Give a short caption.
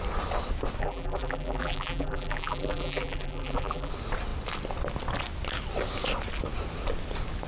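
Close-up mouth sounds of eating rice, egg curry and prawns by hand.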